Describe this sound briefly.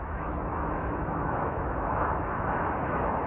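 Boeing 787 airliner's twin jet engines on landing approach.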